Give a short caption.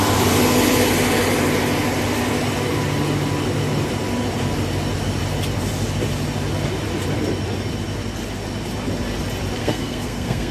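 Express passenger train drawing into a station.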